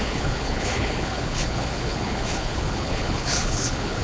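A sheepadoodle puppy nosing and stepping about in fresh snow: a few faint, short scuffing sounds about a second apart, and a slightly longer one near the end, over a steady background noise.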